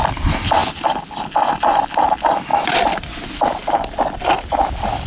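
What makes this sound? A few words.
tip-up spool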